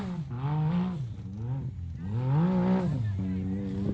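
Side-by-side buggy's engine revving hard in repeated surges as it churns through deep mud, the pitch climbing and dropping about once a second with the throttle.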